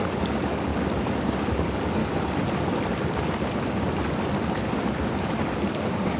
Soundscapes > Nature
Ambiance Hot Spring Furnas Caldeiras Loop Stereo 03
Hot Spring - Close/Medium Recording - Loop Recorded at Furnas (Caldeiras), São Miguel. Gear: Sony PCM D100.
ambience, azores, boiling, bubbling, bubblingwater, caldeiras, environmental, fieldrecording, furnas, geothermal, hissing, hotspring, hotsteam, loop, natural, nature, outdoor, portugal, relaxation, saomiguel, soundscape, steam, stereo, thermal, vapor, water